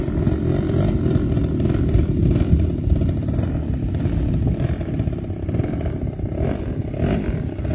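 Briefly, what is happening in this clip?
Engine of an RC aerobatic model airplane running, with a clattering edge.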